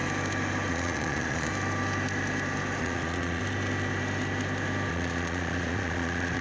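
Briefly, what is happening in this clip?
Stick-welding arc crackling and sizzling steadily as a rod is run along a steel elbow-to-pipe joint, over a constant machine hum.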